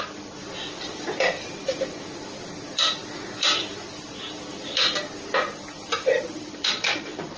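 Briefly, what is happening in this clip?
A spatula knocking and scraping against a plastic blender jar and the rim of a bowl while leftover puree is scraped out.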